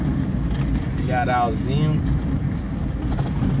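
A car driving on a dirt road, heard from inside the cabin: a steady low rumble of engine and tyres.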